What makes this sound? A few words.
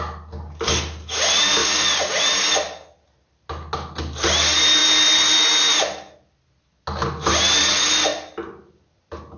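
cordless drill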